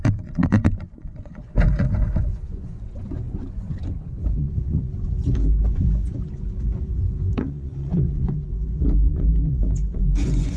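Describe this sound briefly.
Knocks and clicks of handling a big-game rod and reel on a boat's gunwale as a baited line is set, over a steady low rumble of wind on the microphone.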